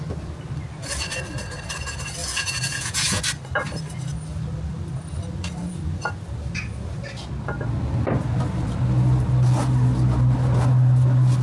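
Hand work with bread dough and flour: rustling and scraping as the dough is mixed and tipped from a bowl onto the floured table, with a few sharp knocks, the loudest about eight and a half seconds in. A steady low hum comes in for a few seconds near the end.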